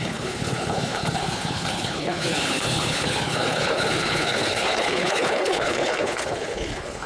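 R/C model biplane's motor and propeller running as it taxis, a steady whine whose pitch drops and then jumps up about two seconds in, shifts again a little later, and fades away near the end.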